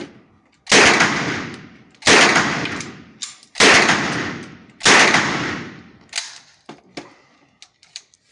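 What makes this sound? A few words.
gunshot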